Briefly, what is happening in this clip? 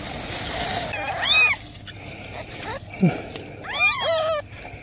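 Newborn kittens crying.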